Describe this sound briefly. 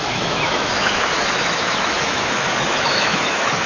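Outdoor ambience.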